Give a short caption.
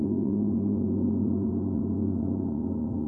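A gong droning in a sustained, shimmering wash of overlapping low tones, swelling and easing in slow waves.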